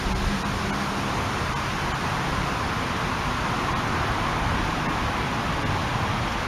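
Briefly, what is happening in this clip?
Steady rushing noise.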